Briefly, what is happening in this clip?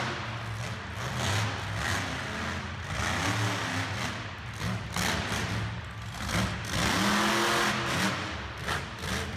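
Monster truck engine revving hard in repeated bursts during a freestyle run.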